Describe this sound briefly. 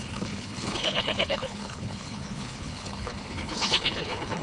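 A herd of goats bleating, several animals calling over one another.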